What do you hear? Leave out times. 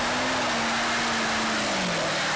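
Pickup truck doing a burnout.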